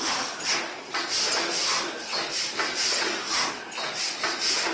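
600 hp Snow natural-gas compressor engine running: a rhythmic rasping hiss, about three beats a second.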